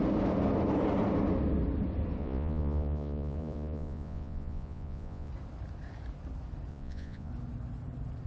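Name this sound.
road traffic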